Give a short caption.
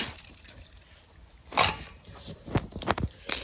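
Handling noise from a plastic Pokéball pen disc launcher.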